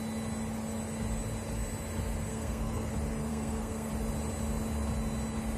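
Samsung Eco Bubble washing machine running on test after repair of its control board for a 3E motor fault: a steady whirring noise with a steady low hum, as of the drum motor turning.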